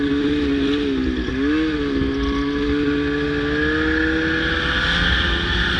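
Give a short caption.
Snowmobile engine running under changing throttle, its pitch climbing and dropping again and again as the rider speeds up and eases off, over a steady low rumble.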